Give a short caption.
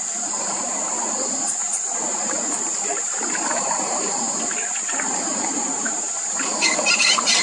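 Steady high-pitched insect drone.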